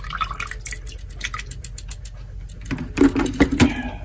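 Clock movement being lifted out of an ultrasonic cleaner's ammonia solution: water drips and trickles in small patters, then three sharp knocks about three seconds in, the first the loudest.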